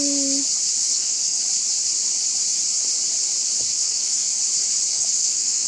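Steady, high-pitched chorus of insects buzzing without a break in summer woodland.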